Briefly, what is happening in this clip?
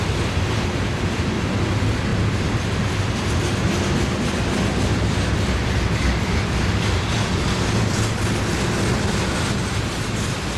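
Freight train of covered garbage gondola cars rolling past at steady speed: a continuous rumble of steel wheels on rail.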